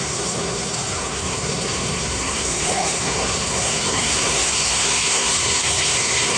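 Steady hissing noise from a pot cooking on a stove, getting louder about halfway through.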